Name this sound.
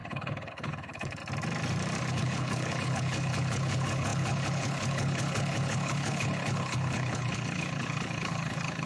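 motorcycle engine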